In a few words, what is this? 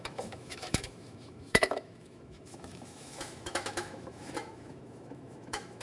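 oil filter wrench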